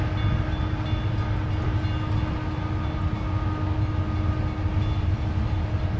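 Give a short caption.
Coal hopper cars of a long BNSF freight train rolling past in a steady rumble of wheels on rail, with a steady tone running through it.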